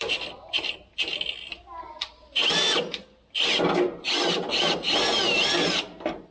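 Milwaukee Fuel cordless drill running a step drill bit on an extension into a combine's sheet-metal panel. It runs in short bursts at first, then in two longer runs whose whine rises and falls in pitch.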